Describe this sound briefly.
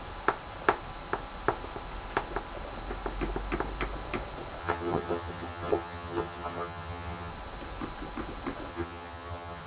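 Light, irregular clicks from a ventriloquist dummy's mouth and head controls as it is worked.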